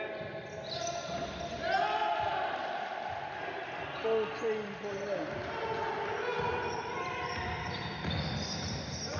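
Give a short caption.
Basketball bouncing and players' footfalls on a wooden sports-hall floor during a game, with repeated short thuds, under continuous indistinct shouts and talk from players in the hall.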